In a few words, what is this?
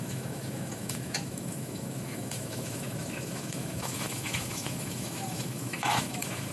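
spoon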